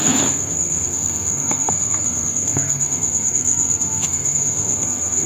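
An insect's steady, high-pitched trill in a quiet room, with a brief faint rustle at the very start.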